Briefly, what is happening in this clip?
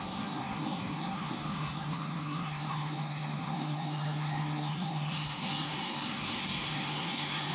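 Bench grinder motor running steadily with a steady hum.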